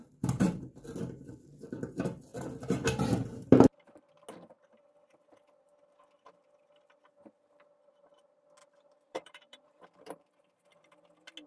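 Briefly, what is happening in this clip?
Metal parts of an old Columbia family scale clinking and clattering as they are handled.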